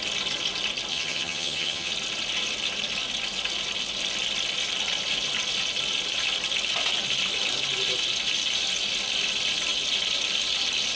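Steady hiss from a large aluminium pot of cooking oil heating on a lit stove, growing slowly louder.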